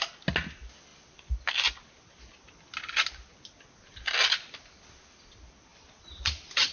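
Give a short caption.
A run of sharp knocks and cracks.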